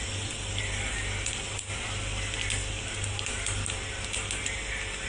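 Mustard seeds popping in hot sesame oil in a kadai as they are tempered: faint scattered pops and crackles, coming thicker near the end.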